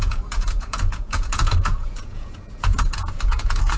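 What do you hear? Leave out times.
Typing on a computer keyboard: a quick, irregular run of key clicks.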